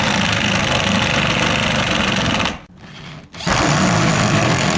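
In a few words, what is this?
electric drill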